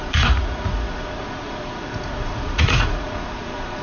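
Computer keyboard keystrokes: a few separate key presses rather than steady typing, the loudest about a third of a second in and another near three seconds.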